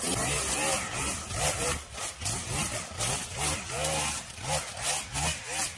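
Gas-powered string trimmer cutting tall grass, its engine pitch rising and falling over and over with a pulsing loudness about twice a second.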